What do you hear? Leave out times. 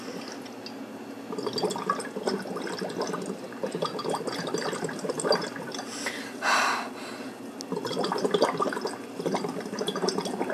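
Breath blown through a drinking straw into phenol-red-dyed water in a glass bottle, bubbling and gurgling in uneven spurts.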